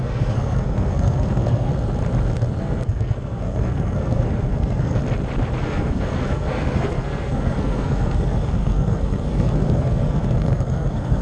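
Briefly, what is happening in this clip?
Steady low rumble of wind buffeting the microphone of a bicycle-mounted camera on a fast descent, mixed with road-bike tyre noise on asphalt.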